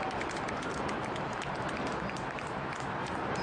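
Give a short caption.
Distant shouts and calls from soccer players and onlookers over a steady rushing outdoor noise, with scattered faint ticks throughout.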